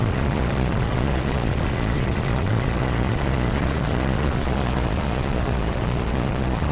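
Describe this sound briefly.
Motorcycle engine running steadily while riding at road speed, under a heavy rush of wind noise on the microphone.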